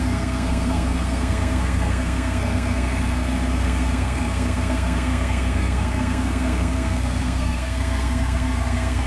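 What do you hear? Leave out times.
A steady, low mechanical hum of a motor or engine running without change.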